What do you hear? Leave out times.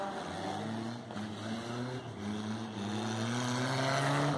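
Car engines revving hard during burnouts and doughnuts, the pitch climbing and dropping again and again.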